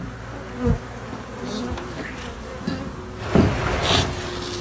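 Honeybee colony buzzing steadily in a toolbox being moved, with a few knocks and thumps of the box being handled, the loudest two a little past halfway.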